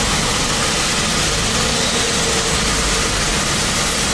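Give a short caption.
Steady rumble of vehicle engines and traffic noise.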